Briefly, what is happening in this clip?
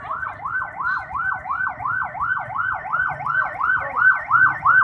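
Ambulance siren wailing in a fast up-and-down yelp, growing steadily louder as the ambulance approaches, with the rumble of passing vehicles underneath.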